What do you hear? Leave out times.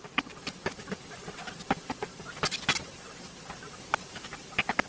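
Food frying in a stainless steel skillet, a steady sizzle, with irregular clicks and taps of a utensil stirring against the pan.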